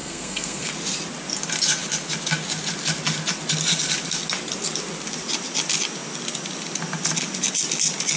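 Knife blade scraping and clicking against limpet shells as the meat is cut out of them: a faint run of small scratches and clicks that comes in clusters and is loudest near the end.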